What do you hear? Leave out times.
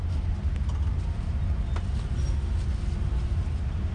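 Steady low rumble of street traffic.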